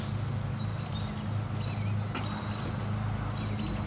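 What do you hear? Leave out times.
Golf iron striking the ball on a full fairway shot.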